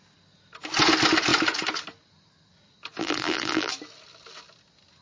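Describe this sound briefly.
Small piston-valve gasoline engine being pull-started on its recoil starter.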